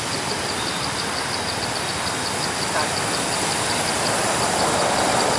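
Outdoor background noise: a steady rush that grows somewhat louder in the second half, with a faint high pulsing about four times a second.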